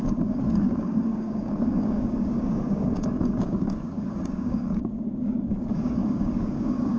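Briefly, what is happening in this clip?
Mountain bike descending a dirt trail at speed, heard from a camera mounted on the rider or bike: a steady loud rush of wind on the microphone and tyre rumble, with constant small clicks and rattles from the bike.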